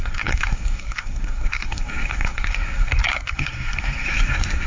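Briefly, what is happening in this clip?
Snowboard sliding and scraping through powder snow, with a steady low wind rumble on the microphone and occasional sharp knocks.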